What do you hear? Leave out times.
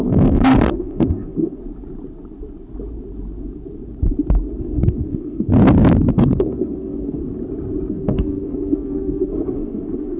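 Muffled rumbling water noise on a submerged camera, dull and without treble, broken by several sharp splashing or bubbling bursts.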